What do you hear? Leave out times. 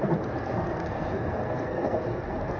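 Electric multiple-unit train running along the line, heard from inside the cab end: a steady rumble of wheels on rail with a steady hum running through it.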